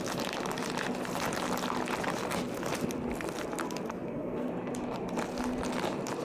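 Plastic courier mailer bag crinkling and tearing as it is pulled open by hand: irregular crackles and rustles.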